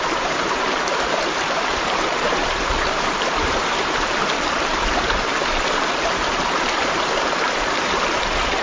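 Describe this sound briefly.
Shallow rocky stream running over and between stones: a steady rush of water.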